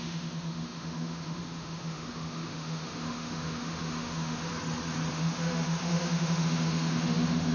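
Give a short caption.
CrossCountry Class 170 Turbostar diesel multiple unit drawing into the platform, the drone of its underfloor diesel engines growing steadily louder as it approaches.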